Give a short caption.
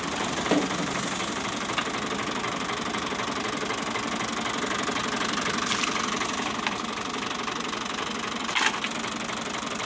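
Tractor-driven wheat thresher running with its New Holland tractor's engine, a steady mechanical clatter with a few sharp knocks.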